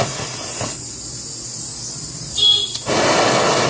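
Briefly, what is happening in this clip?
LPG jewellery soldering torch, fitted with its No. 1 jet, running with a steady gas-and-flame hiss.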